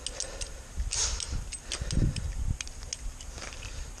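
Squid Industries Triton balisong trainer being flipped by hand: irregular metallic clicks and clacks, a few each second, as the aluminium handles and the steel trainer blade swing around the pivots and strike each other. A low rumble runs underneath.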